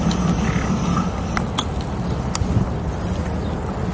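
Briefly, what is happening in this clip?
E-bike riding on pavement.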